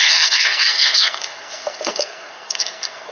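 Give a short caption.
Needle tip of a precision glue bottle scratching and rubbing across the back of a cardstock cut-out as glue is traced on, in soft uneven strokes.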